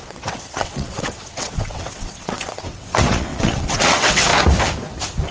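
Footsteps and handling noise from someone walking with a handheld camera: irregular knocks and scuffs, denser and louder for about two seconds from around two and a half seconds in.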